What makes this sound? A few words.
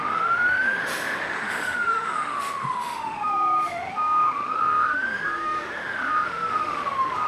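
siren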